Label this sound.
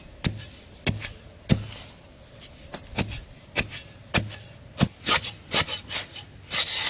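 digging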